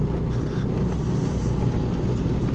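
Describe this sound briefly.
Go-kart's small engine running steadily, heard from the driver's seat, with bursts of voices and laughter over it.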